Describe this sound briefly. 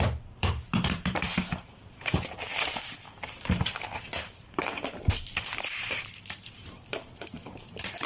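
Fidget toys being handled and set down on a plastic-covered paper sheet: irregular clicks and taps, with bursts of crinkling and rustling.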